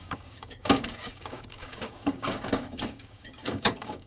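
Scattered light knocks, clicks and rustles of gloved hands lifting and seating a refrigerator's aluminium-finned evaporator coil in the plastic freezer compartment, the sharpest knock about a second in.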